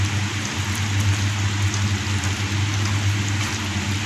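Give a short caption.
Beef and bean masala simmering and sizzling in an open aluminium pressure-cooker pot: a steady hiss over a low steady hum.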